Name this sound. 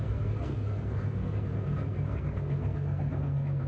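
car engine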